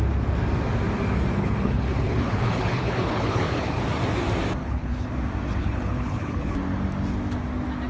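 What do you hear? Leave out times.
City street traffic ambience: a steady wash of passing vehicles with a deep rumble underneath.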